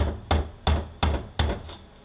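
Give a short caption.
Pump bolts on a 46RE (A518) automatic transmission being run out with a ratchet: scattered bursts of tool noise.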